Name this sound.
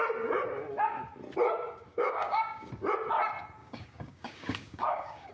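dog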